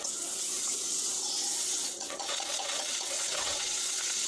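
A pancake and melting butter sizzling in a hot nonstick frying pan: a steady hiss with scattered crackles that come thickest about two seconds in.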